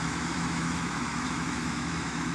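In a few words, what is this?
lawn mower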